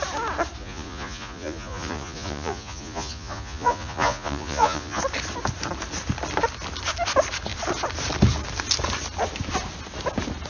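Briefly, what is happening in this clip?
About two-week-old Samoyed puppies nursing.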